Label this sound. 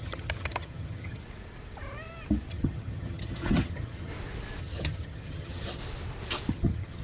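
cat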